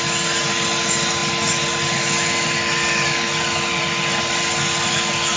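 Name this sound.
vacuum and rotary tool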